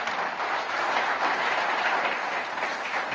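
An audience applauding, the clapping rising sharply at the start and then holding steady.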